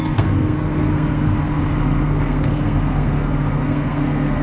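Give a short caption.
Deutz-Fahr 8280 TTV tractor's six-cylinder diesel engine being started, heard from inside the cab: a few clicks.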